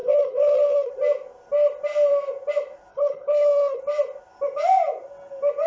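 Homemade flute of stacked CDs and a cardboard toilet-paper tube, blown with the tube fully covered to give its lowest note. It plays a run of short, breathy hooting notes on one low pitch, imitating a turtle dove's cooing. Several notes bend up and down near the end.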